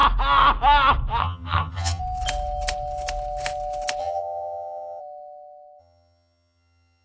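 A man's desperate screaming cries for help that break off about one and a half seconds in. They are followed by a run of sharp typewriter key clicks, about five a second, over two ringing bell-like tones that fade out over several seconds.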